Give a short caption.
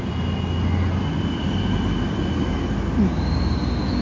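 A toy pop-pop (putt-putt) steamboat running with its burner lit.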